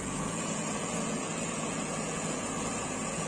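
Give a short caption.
JCB backhoe loader's diesel engine working under load as its front bucket pushes mud and rubble.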